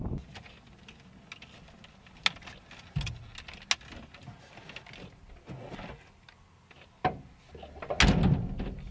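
Handling noises in a car cab: scattered clicks and knocks, with a louder thump and rustle near the end.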